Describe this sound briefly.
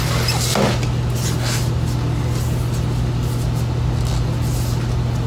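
A clear vinyl LP and its paper record sleeve being handled.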